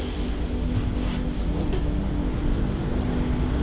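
Steady low rumble of room ventilation or air conditioning, with no sudden events.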